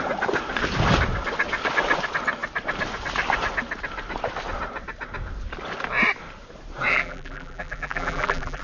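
Waterfowl calls: a fast run of short clucking notes, then two louder honking calls about two-thirds of the way through.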